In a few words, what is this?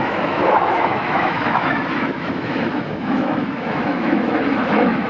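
jet aircraft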